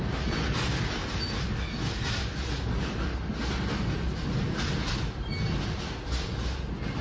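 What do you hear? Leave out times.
Interior ride noise of an NJ Transit Comet commuter coach in motion: a steady low rumble of the wheels on the rails, with frequent clacks as the wheels pass over rail joints and switches.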